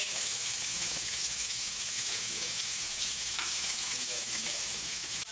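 Breaded snook fillet frying in hot oil in a skillet: a steady sizzle, with a sudden break near the end.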